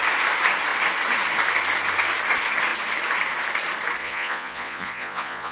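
Audience applauding, with many hands clapping at once. The clapping thins out and dies away over the last couple of seconds.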